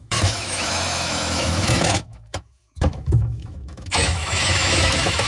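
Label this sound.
drill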